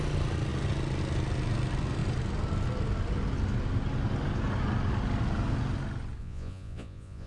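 Motorcycle engine running steadily at low pitch, the sound dropping away about five and a half seconds in.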